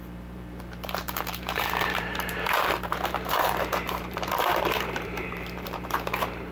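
Foil wrapper of a Panini Contenders football card pack crinkling as it is handled and opened, starting about half a second in, with three louder crackles in the middle.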